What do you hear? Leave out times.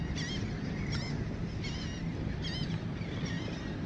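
Birds calling.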